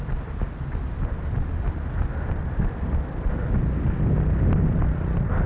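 Loud, steady low rumble of wind and handling noise on a small body-worn camera's microphone as the wearer walks, growing a little louder about three and a half seconds in.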